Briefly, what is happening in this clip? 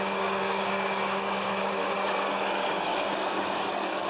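Countertop blender running at a steady speed, puréeing soaked guajillo chiles, garlic, onion and ginger with water into a chile salsa. The motor gives a constant low hum under a steady churning whir.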